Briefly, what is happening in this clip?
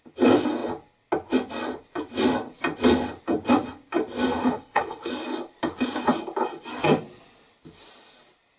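A hand tool rasping and shaving along a wooden axe handle, thinning it down in many quick, irregular strokes.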